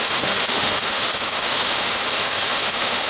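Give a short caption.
Electric arc welding on a steel pipe sleeve.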